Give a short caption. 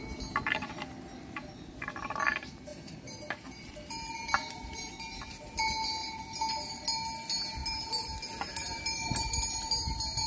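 A large flock of sheep with many neck bells ringing and clinking, and a sheep bleating now and then. A few low dull bumps break in.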